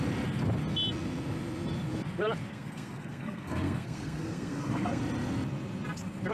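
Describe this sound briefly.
Wind buffeting the microphone of a moving motorcycle, over the bike's engine and passing road traffic.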